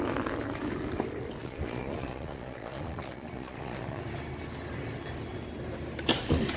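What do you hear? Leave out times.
Electric train standing at a platform, a steady hum of its equipment.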